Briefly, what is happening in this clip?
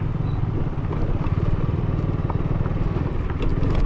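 KTM Duke 200's single-cylinder engine running at low speed over a rough dirt trail, with a low steady rumble.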